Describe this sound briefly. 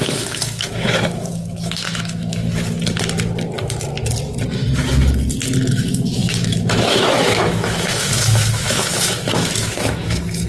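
Chalky glitter bombs being crushed and crumbled by hand in a plastic tub: a continuous run of crunching and gritty crumbling, with a few louder crunches as bigger chunks break.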